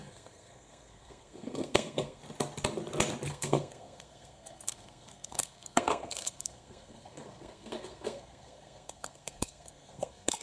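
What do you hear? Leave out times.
Battery-powered Plarail toy train running.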